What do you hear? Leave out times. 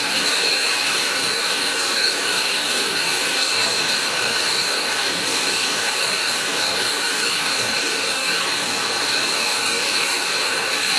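Bathroom sink tap running full, water pouring and splashing over a toy pony's hair held under it, with a steady whine in the hiss.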